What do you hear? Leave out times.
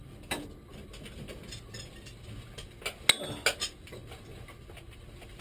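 Supercharged V8 of a 1967 Camaro drag car running at low speed, heard from inside the cabin.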